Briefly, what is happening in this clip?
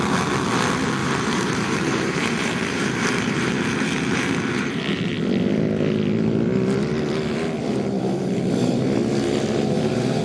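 Pit bike engine revving hard, its pitch rising and falling continuously.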